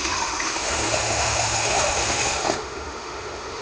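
Cloudy rice-washing water pouring from an aluminium saucepan of washed rice into a plastic bucket: a steady splashing stream that stops about two and a half seconds in.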